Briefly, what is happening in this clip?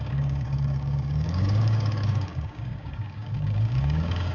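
Glastron runabout's sterndrive engine running on its trailer on a garden hose for cooling water.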